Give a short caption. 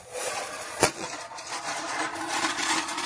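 Old, rusty hand pallet truck rattling as it is pulled across rough concrete, its wheels clattering.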